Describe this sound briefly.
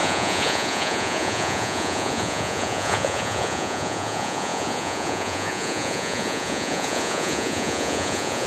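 Calm sea: small waves washing steadily onto the beach.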